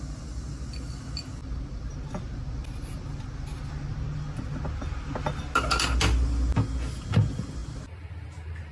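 Glass of ice cubes and a small juice bottle being set down on a wooden tray: a quick run of light clinks about five and a half seconds in, then one louder knock shortly after, over low steady room noise.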